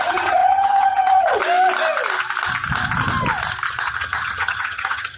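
Scattered clapping with cheering shouts. One long cheer is heard about half a second in, and the clapping thins toward the end.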